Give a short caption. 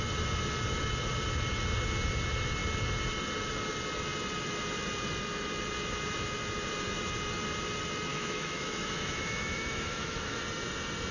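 Steady rush of airflow around an ultralight sailplane's cockpit and canopy in flight, with a few thin whistling tones that slowly drift in pitch.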